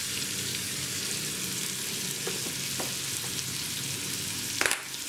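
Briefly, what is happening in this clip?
Thinly sliced beef and onion sizzling steadily in a small nonstick pan, with the occasional scrape of chopsticks stirring.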